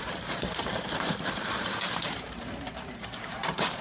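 Light knocks and rustles of a cardboard cereal box as a golden retriever, her head inside it, shoves it about on a wooden floor; a handful of scattered clicks rather than a steady sound.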